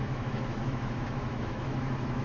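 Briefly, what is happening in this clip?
Steady low machine hum, even and unchanging throughout.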